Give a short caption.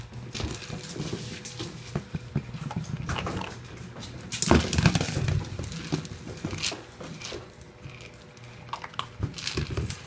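Pumi dogs growling as they play with a rubber Kong toy, with scattered knocks and clicks of the toy and paws on a tile floor.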